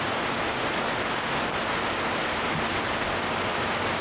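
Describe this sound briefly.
Steady even hiss of night-time background noise, with a faint low hum and a couple of faint ticks; no owl call.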